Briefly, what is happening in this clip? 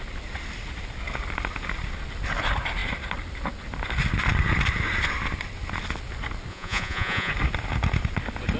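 Camera handling noise.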